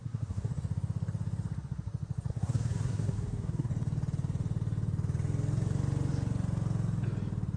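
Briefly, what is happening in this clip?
Small engine of a motorized outrigger boat running steadily under way, a constant low drone.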